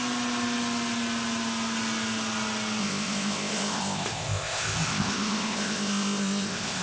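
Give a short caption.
Suzuki GSX 1250 FA's inline-four engine running at high revs on a roller dyno, breathing through a Mivv Speed Edge aftermarket exhaust. The engine note holds high and sags slowly.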